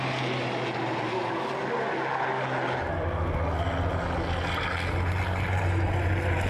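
Racing trucks' turbodiesel engines running at speed, a steady drone; about three seconds in it turns deeper and heavier as several trucks are heard together.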